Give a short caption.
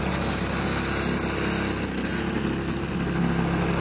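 McLane reel mower's Briggs & Stratton 3.5 hp single-cylinder four-stroke engine running steadily.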